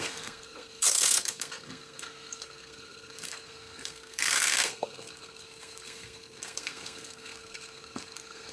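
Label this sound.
tape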